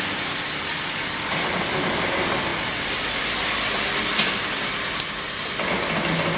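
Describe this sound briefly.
Automatic bottle capping machine running steadily, its conveyor, star wheel and capping head giving a continuous mechanical clatter with a few sharp clicks.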